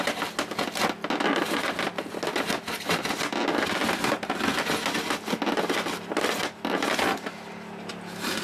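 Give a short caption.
Serrated knife sawing through the styrofoam lid of a Little Giant incubator.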